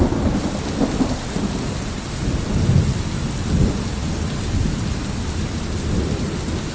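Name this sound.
thunderstorm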